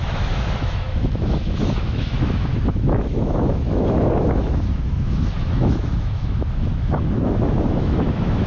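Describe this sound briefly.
Wind buffeting the microphone of a skier-worn camera, with skis hissing and scraping over groomed snow on a downhill run; a steady, loud rush that swells and eases as the skier turns.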